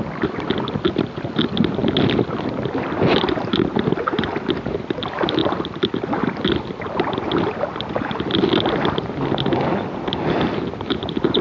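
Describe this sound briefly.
River water sloshing and lapping right at the microphone, with irregular small splashes and gurgles, as if from a camera sitting at the water's surface.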